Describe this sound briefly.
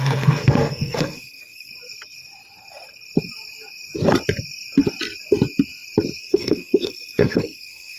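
Crickets chirring steadily, with irregular knocks and scrapes of cooking utensils as stiff maize porridge (ugali) is worked in the pot and scooped into a bucket with a plastic bowl.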